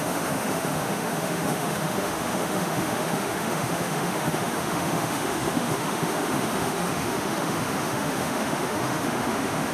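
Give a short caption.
Small mountain creek running over mossy rocks and stones.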